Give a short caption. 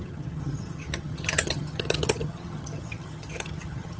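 Cats chewing and crunching food, a scatter of sharp crunches.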